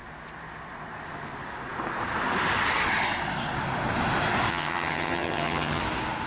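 Road traffic passing close by on a highway: two vehicles go past in turn, one about two and a half seconds in and a louder one about four and a half seconds in, each swelling and fading as a rush of tyre and engine noise. The louder pass is a flatbed truck, with a deep rumble.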